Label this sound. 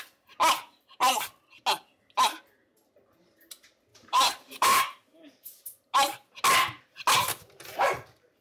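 dog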